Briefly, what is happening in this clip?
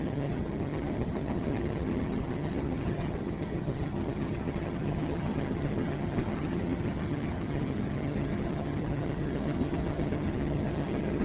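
A mixed freight train's cars rolling past steadily, their steel wheels rumbling and clattering on the rails.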